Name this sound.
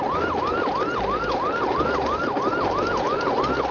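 siren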